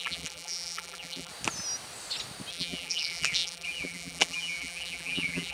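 Birds chirping and singing faintly, short repeated chirps, with a few sharp clicks scattered through.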